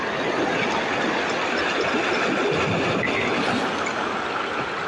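Small sea waves washing and lapping against shoreline rocks, a steady wash of water.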